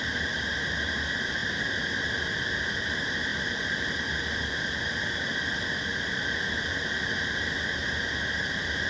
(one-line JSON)
{"title": "Königsbrücker Str., Dresden, Deutschland - MDR Luefter5", "date": "2020-09-29 00:37:00", "description": "5 screeching fans in front of the MDR radio & television\nrecording with Zoom H3 VR", "latitude": "51.08", "longitude": "13.76", "altitude": "132", "timezone": "Europe/Berlin"}